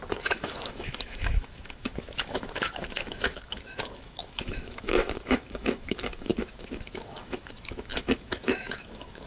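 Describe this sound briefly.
Close-up biting and chewing of wet blue clay: crisp crunches and cracks at irregular intervals, a few of them much louder, with wet mouth sounds between.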